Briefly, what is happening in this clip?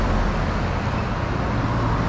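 Road traffic passing close by on a highway: cars and trucks going by one after another, with tyre hiss and engine noise swelling and fading as each one passes.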